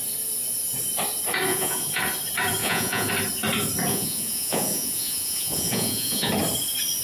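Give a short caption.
Crickets and other night insects chirring steadily.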